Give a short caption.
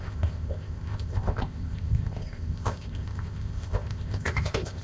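Harbour water lapping and trickling against the hull of a small moored fishing boat, with many scattered small splashes and clicks over a steady low rumble.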